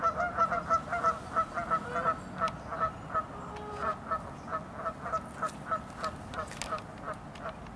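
Canada geese honking in a rapid series of short calls, about four a second, growing fainter toward the end.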